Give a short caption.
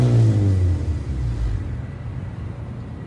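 2009 Honda Civic Si's K20Z3 2.0-litre four-cylinder revved in place through a Rev9 full exhaust with Skunk2 header and test pipe. It gives two quick throttle blips.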